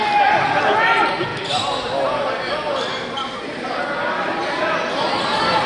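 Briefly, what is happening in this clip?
Live court sound in a gym: a basketball bouncing on a hardwood floor, with players and spectators calling out.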